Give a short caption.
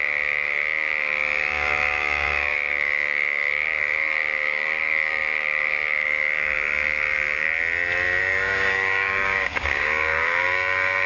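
Racing runabout's outboard engine running hard at racing speed, heard from aboard the boat.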